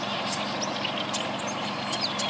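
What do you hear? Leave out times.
A huge flock of blackbirds calling all at once, a dense, steady chattering din.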